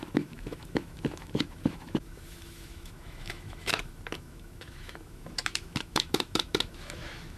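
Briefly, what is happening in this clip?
Cake-making sounds.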